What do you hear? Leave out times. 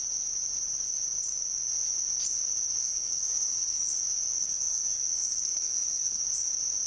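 Steady, unbroken high trill of an insect chorus such as crickets.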